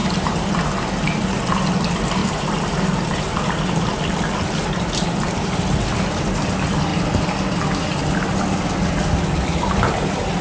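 Tap water running steadily into a bathroom sink while a wet kitten is rinsed and rubbed under it, with a few faint splashes.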